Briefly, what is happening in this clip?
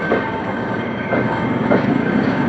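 Passenger coaches rolling slowly past on jointed track: a steady rumble of wheels and running gear.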